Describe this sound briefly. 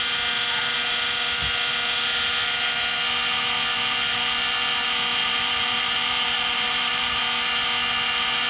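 Benchtop mini lathe running.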